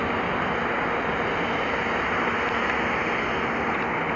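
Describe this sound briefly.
Boeing 777-300ER's twin GE90 turbofans running at taxi power as the airliner rolls past.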